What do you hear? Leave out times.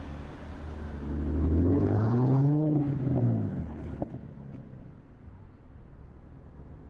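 Several BMW E92 coupes pulling away one after another, their engines revving and exhaust notes rising in pitch as they accelerate. There are a handful of separate loud runs.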